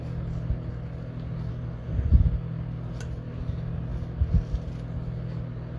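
Small craft scissors snipping around a shape in patterned paper, faint, with soft low bumps a couple of seconds in and again a couple of seconds later, over a steady low hum.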